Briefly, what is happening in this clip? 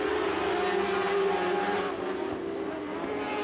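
Several Mod Lite dirt-track race cars running together on an oval, their engines revving up and easing off in turn so the pitch keeps rising and falling.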